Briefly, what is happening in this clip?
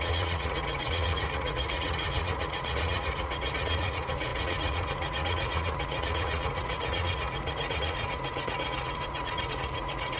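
Milling machine driving a 2-inch, three-flute carbide insert face mill across the cast iron base of a drill press, on a deeper cleanup pass. It makes a steady, rapid, even rattle from the cutter with a steady whine over it.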